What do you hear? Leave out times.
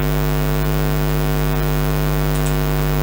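Low, steady electrical mains hum with several evenly spaced hum tones, and a few faint scattered clicks from a computer mouse.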